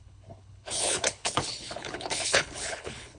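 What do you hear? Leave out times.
Sliding paper trimmer's cutting head drawn along its rail through a sheet of sublimation paper, in two passes.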